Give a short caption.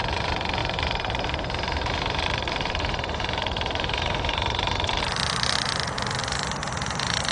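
Small electric motor and geared transmission of an RC micro crawler running steadily as it crawls over rocks, with a thin steady whine and a low rumble underneath.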